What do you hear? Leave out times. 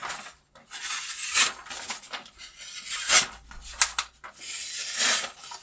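Sheet of paper crinkling and rustling as a kitchen knife is drawn through it in a paper-cutting test of its edge.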